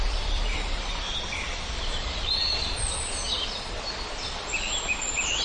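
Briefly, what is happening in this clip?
Several small birds chirping and trilling in short high phrases, scattered throughout, over a steady hiss of distant flowing water.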